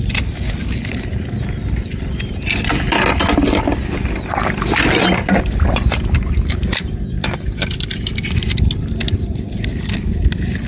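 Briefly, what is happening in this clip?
Shallow muddy water sloshing and splashing in irregular bursts as hands and a digging tool work through it, with quieter stretches between.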